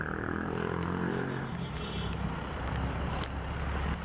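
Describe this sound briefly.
Road traffic: a motor vehicle's engine passes close by, its note falling in pitch as it goes.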